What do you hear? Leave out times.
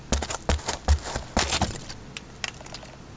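Half a dozen sharp knocks and scrapes.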